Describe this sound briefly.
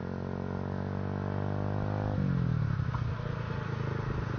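A 125cc pit bike's single-cylinder four-stroke engine revving up through the gears.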